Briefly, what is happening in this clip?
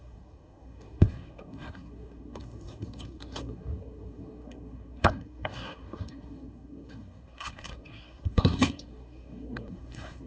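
Mora 711 knife cutting and scraping meat off a pig's head on a wooden cutting board: scattered sharp knocks of the blade against the board and bone, and a few short rasping scrapes.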